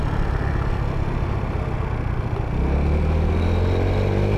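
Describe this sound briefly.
A 50cc GY6-type scooter's four-stroke single-cylinder engine running under way.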